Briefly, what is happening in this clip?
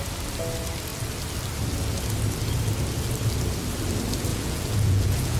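Steady rain falling.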